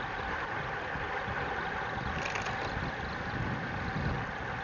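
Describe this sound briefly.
Wind rushing over the microphone and tyres running on asphalt as a road bike descends at speed, with a steady whine over a buffeting rumble.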